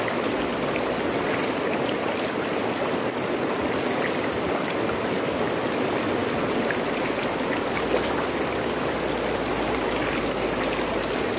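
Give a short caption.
Fast-flowing river running over rocks: a steady rush of water with scattered small splashes.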